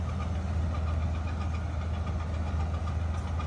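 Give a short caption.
Gill 961 combine harvester running steadily as it cuts and threshes wheat, a constant low engine drone.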